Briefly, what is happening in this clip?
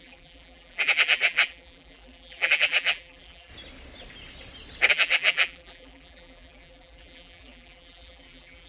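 Eurasian magpie chattering.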